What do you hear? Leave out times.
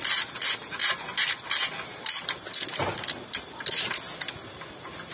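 Hand ratchet clicking in quick runs of strokes with short pauses between, as a fastener in the engine bay is undone.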